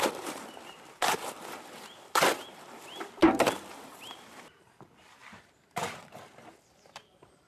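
Steel spade scraping and chopping through wet cement mortar in a metal wheelbarrow, a stroke about once a second, the loudest about three seconds in. Fainter, sparser scrapes follow.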